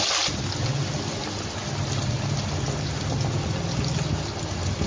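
Cornstarch-coated corn kernels deep-frying in hot oil, a steady sizzle with fine crackling. It is louder at first while a slotted spoon stirs them, then about half a second in it drops sharply to a quieter sizzle.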